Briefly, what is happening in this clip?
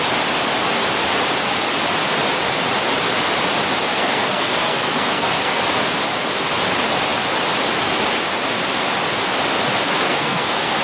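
Water cascading down a small tiered waterfall into a pool: a steady, even rushing.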